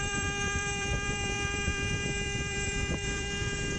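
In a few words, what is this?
CNC router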